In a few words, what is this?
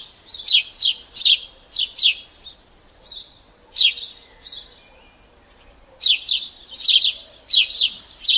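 bird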